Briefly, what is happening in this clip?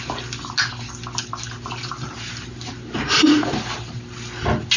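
Hands rubbing lathered face wash over faces, soft wet squishing.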